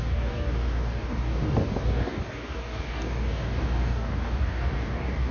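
Steady low rumble of an idling semi-truck diesel engine, with wind on the microphone.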